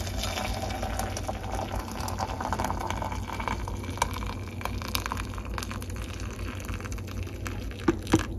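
Hot water poured in a steady stream from a kettle into a large ceramic mug of loose-leaf tea, filling it. Two small knocks near the end as the pouring stops.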